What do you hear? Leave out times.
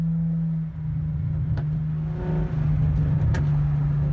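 Nissan 350Z Nismo V6 through a Tomei single-exit exhaust, heard from a following car's cabin: a steady low drone while cruising.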